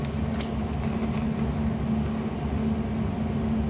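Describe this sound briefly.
A utensil clinking against a glass mixing bowl as a salad is tossed: scattered single clinks.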